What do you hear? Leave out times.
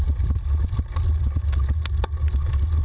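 Heavy, steady wind buffeting and rumble on a bike-mounted camera's microphone as a mountain bike rides a dirt singletrack, broken by frequent knocks and rattles as the bike goes over rough ground.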